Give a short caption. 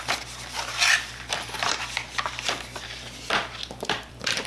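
Paint markers knocking and clicking together as they are gathered up and packed into their cardboard box.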